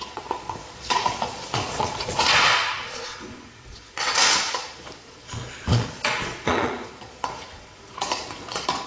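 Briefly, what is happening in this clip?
Plastic and metal parts of a hand-crank meat grinder clicking, knocking and scraping together as the grinder is assembled, in a string of separate irregular knocks.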